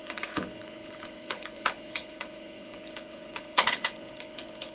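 A 300-ton hydraulic press runs with a steady hum while it slowly loads a duct-taped wooden joint, which gives off irregular sharp cracks and snaps as it takes the load. The loudest cracks come a little under four seconds in.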